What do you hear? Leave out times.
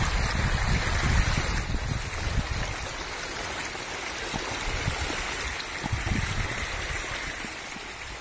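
A dense crowd of hybrid magur catfish splashing and churning the water surface as they feed on floating pellets: a steady, loud rain-like hiss of splashing water that shifts abruptly a few times.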